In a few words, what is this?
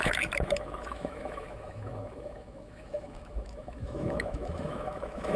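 water splash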